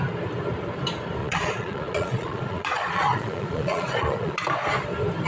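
A steel spoon stirring and scraping stuffed pointed gourds through thick masala in a steel kadhai, in irregular strokes every half second to a second, over a steady frying sizzle.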